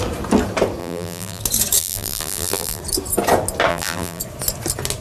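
Metal spoons and kitchen utensils clinking and clattering, with light knocks of dishes and jars on a counter: a scatter of short clicks, busiest around two seconds in.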